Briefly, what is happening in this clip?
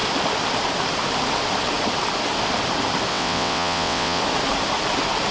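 Waterfall: a steady, full rush of falling water.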